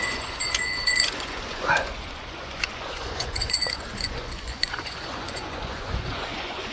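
Steady low noise of river water at the bank, with a few scattered faint clicks.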